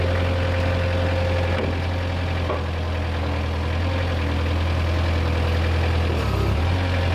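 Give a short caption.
Engine of a truck-mounted forklift running steadily with a low hum as it lifts and carries a stack of lumber. A few short knocks and clunks.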